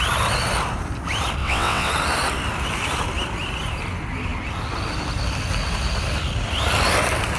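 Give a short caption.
ZD Racing Raptors BX-16 1/16-scale RC buggy driving on gritty ground, its brushless motor giving a high whine that rises and falls as it speeds up and slows, over the hiss of tyres on grit.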